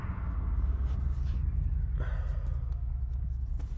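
Low steady rumble of a pickup truck running, heard from inside the cab, with rustling and a few short knocks as the camera is handled and set back in place.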